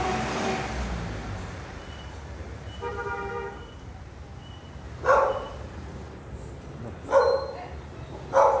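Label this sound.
dog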